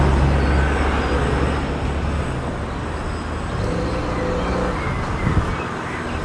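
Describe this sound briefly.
DJI Phantom quadcopter's four electric motors and propellers buzzing steadily in flight, a hum of several low tones over a whooshing blade noise.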